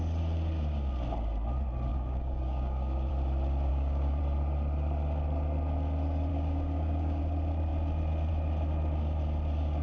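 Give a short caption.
Motorcycle engine running steadily.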